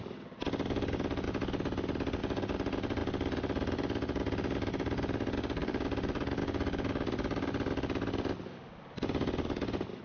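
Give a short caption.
German MG34 machine gun firing long bursts of automatic fire, slowed to half speed.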